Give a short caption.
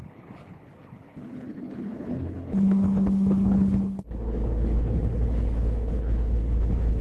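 Mercury outboard motor on a Tracker fishing boat running under way at speed, with wind buffeting the microphone and water rushing past the hull.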